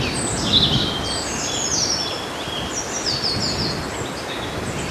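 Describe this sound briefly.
Small songbirds singing, a busy run of short chirps and quick descending trills from more than one bird, over a steady low background rush.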